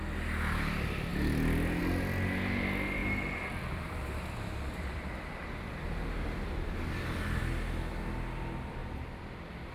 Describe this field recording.
Traffic Sound, Walking in the alley